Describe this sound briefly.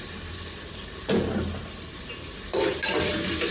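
Spoon stirring and scraping inside an aluminium pressure cooker, knocking against its sides in irregular strokes, over the steady sizzle of food frying in hot oil.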